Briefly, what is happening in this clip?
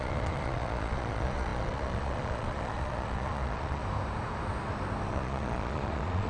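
Steady road traffic noise with a low rumble.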